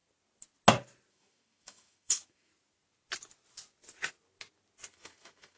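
A drink can set down on a wooden table with a sharp knock about half a second in, then the dry crinkling and crackling of a foil freeze-dried meal pouch being handled, in a run of irregular short clicks.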